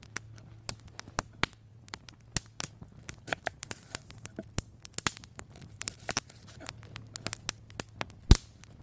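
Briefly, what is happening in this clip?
Wood campfire crackling in a metal fire pan, with frequent irregular sharp pops and snaps.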